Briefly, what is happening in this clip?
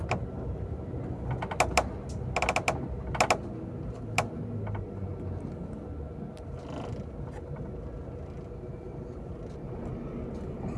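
Bus engine running and road rumble heard from inside the moving bus.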